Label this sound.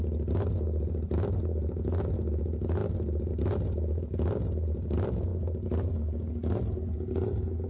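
motorcycle exhaust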